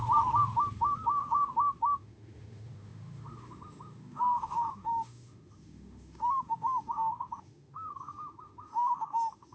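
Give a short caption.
Zebra dove (perkutut) cooing.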